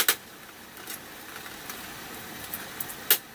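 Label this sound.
gauge needle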